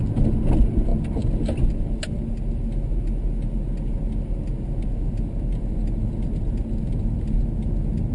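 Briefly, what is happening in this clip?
Car driving, heard from inside the cabin: a steady low rumble of engine and road noise.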